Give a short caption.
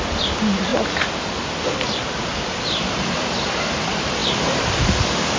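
Wind buffeting the microphone and rustling the garden foliage.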